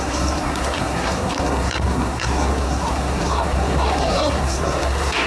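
Boxer puppy giving a few short, falling whines, mixed with several sharp clicks.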